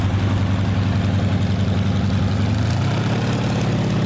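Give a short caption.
Yak-52's nine-cylinder radial engine idling as the aircraft taxis.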